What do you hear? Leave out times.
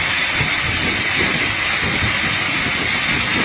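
A vehicle running: a steady rumble with hiss.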